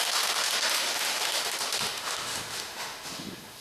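Congregation applauding, the clapping thinning out and dying away about three and a half seconds in.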